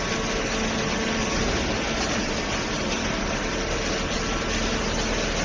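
Hydraulic baler's power unit, its electric motor and hydraulic pump running steadily with an even mechanical hum and a couple of held tones.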